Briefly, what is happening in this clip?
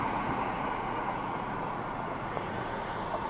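Freight train cars rolling past, a steady noise of wheels on rail.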